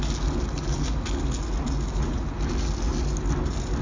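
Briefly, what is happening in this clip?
Plastic cling film crinkling lightly and irregularly as hands press and roll a wrapped log of cookie dough, over a steady low hum.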